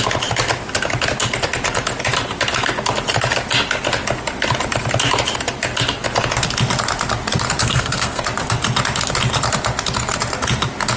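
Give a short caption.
Fast, continuous typing on Realforce Topre (electrostatic capacitive) keyboards.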